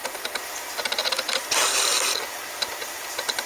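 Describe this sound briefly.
Cats moving about on a hard tiled floor: a run of light, irregular clicks and taps.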